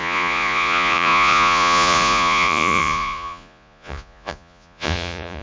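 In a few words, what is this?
car tyres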